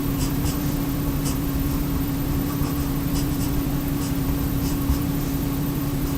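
Pencil drawing on paper: a dozen or so short, separate scratchy strokes as straight lines are ruled in freehand, over a steady low hum.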